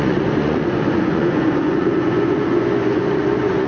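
Inboard engine of a wooden Venetian water taxi running steadily under way: a constant drone over a steady rushing hiss of water.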